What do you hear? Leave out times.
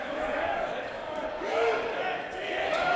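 Echoing gymnasium sound during a dodgeball game: faint, distant player voices calling across a hardwood-floored hall, with rubber dodgeballs bouncing on the floor.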